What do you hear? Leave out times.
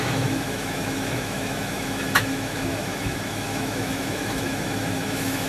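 Steady low machine hum of running cooling equipment, a compressor and fan.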